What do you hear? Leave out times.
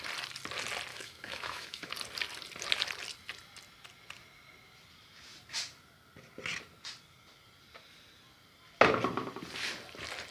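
A hand squishing and mixing wet besan (gram-flour) batter through sliced potatoes and onions in a bowl.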